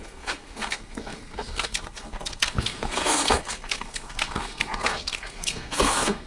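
Eating by hand: rice squelching and smacking as fingers mix and squeeze it on steel plates, with chewing and lip smacks. A dense run of short wet clicks, thickest about three seconds in and again near the end.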